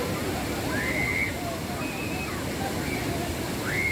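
Waterfall pouring steadily onto rock, a continuous rushing of water. Over it, people's voices call out in short high cries about three times.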